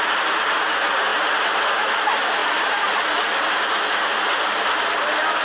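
A lahar of muddy floodwater rushing in a fast torrent after heavy rain, a steady, unbroken rushing noise.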